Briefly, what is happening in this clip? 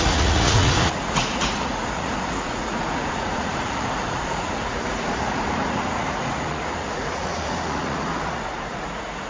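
Low engine rumble of the just-passed Class 166 diesel train and the cars waiting at the level crossing.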